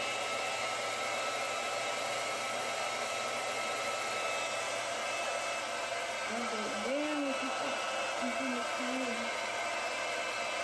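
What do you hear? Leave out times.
Handheld hair dryer blowing steadily at a wig cap: a constant rush of air with a faint steady motor whine.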